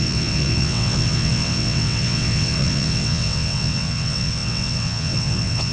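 Steady outdoor background rumble, with a constant thin high whine at two pitches on top.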